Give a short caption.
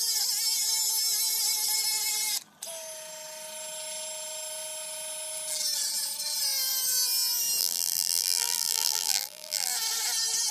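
Dremel rotary tool cutting through a metal pipe: a high motor whine over a loud hissing grind. The pitch sags each time the tool bites into the metal and jumps back up when the load eases, several times over.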